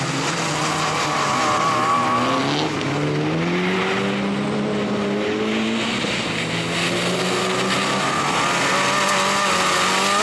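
Fiat Seicento rally car's small petrol engine driven hard at high revs, its pitch climbing and dropping back several times as the driver works the throttle and gears through a tight cone course.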